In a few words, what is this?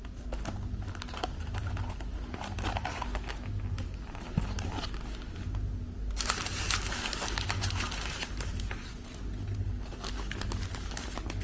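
paper wrapper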